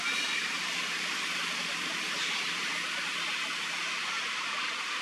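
Steady, even hiss of outdoor background noise, with a brief faint high-pitched sound just under half a second in.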